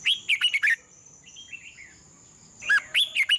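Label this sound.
bulbul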